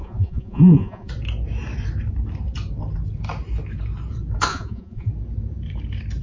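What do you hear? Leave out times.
A person chewing crab leg meat.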